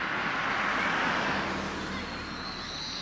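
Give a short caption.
Street ambience of cars passing on the road beside the pavement, with small birds chirping and calling in short rising and falling notes several times over it.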